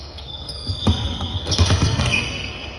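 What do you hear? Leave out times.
A basketball bouncing on a hardwood gym floor in a run of irregular thuds as it is dribbled, with sneakers squeaking sharply on the floor many times as players cut and move.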